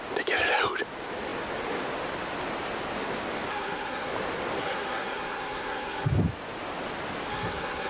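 Steady wind rushing through spruce trees, an even hiss with no pattern, and a short low buffet of wind on the microphone about five and a half seconds in.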